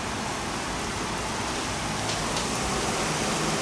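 Heavy rain falling steadily in a night thunderstorm, an even hiss of rain on surfaces, with a couple of faint sharp drip ticks about halfway through.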